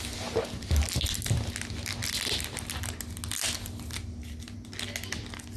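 Toy packaging crinkling and rustling as it is handled, in irregular crackles, the loudest about two and a half and three and a half seconds in.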